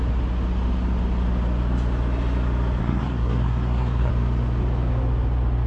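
Semi-truck diesel engine running at a steady low idle while the tractor-trailer is slowly backed, a constant low drone.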